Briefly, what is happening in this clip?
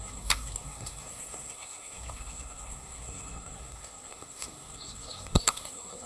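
Outdoor ambience at a small stream: water trickling, a steady high-pitched tone, faint bird chirps, and a few short sharp sounds.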